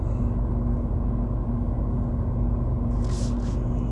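Steady low rumble inside a car cabin with a faint steady hum, and a brief soft hiss about three seconds in.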